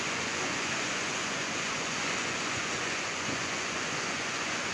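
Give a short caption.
Muddy floodwater rushing fast down a stream channel in spate, a steady continuous rush of turbulent water as a flash flood comes through.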